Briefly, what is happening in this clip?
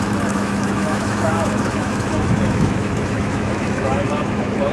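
Boat engine running steadily, a low even hum over a wash of water and air noise.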